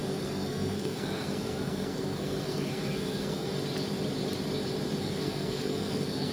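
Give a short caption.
Covered pan of shrimp in garlic butter simmering, its bubbling under a steady mechanical hum that holds one even pitch throughout.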